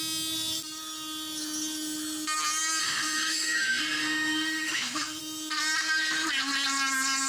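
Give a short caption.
Small brushed DC motor fitted with a brass collet chuck, running as a homemade drill with a steady whine while it bores into a soft white disc.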